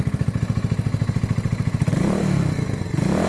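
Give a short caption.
Yamaha TW225E's air-cooled single-cylinder four-stroke engine, fitted with an aftermarket Super Sound muffler, idling steadily.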